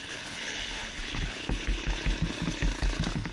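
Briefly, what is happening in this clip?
Several dirt bike engines idling and revving, their pitch rising and falling.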